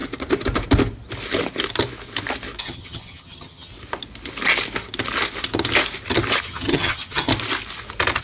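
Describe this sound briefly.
Hands kneading and squeezing orange slime in a glass dish make a dense run of loud crackling and crinkling.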